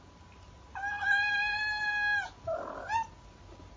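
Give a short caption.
Domestic cat meowing.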